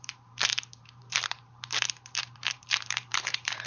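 Clear plastic wrapping of small squishy toys crinkling and crackling as it is handled close to the microphone, in irregular crackles, over a steady low hum.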